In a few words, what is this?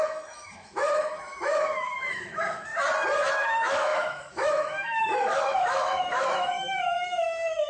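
dog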